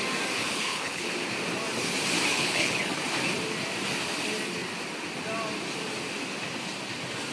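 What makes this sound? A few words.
storm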